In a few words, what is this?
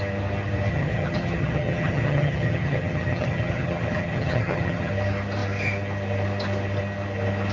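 washing machine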